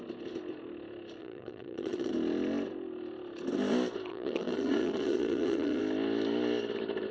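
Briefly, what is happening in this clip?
KTM dirt bike engine running under a rider on single-track trail, its note rising and falling as the throttle is opened and closed.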